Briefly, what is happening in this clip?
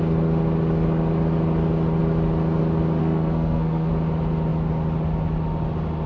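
Big-rig diesel engine running steadily at close range: a loud, even drone that holds one pitch throughout, with no revving.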